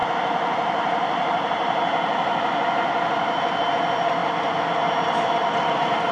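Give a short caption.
82 class diesel-electric locomotive moving slowly, its diesel engine running steadily and getting gradually louder as it comes closer.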